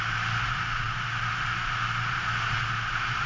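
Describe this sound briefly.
Scion FR-S's 2.0-litre flat-four engine running at road speed.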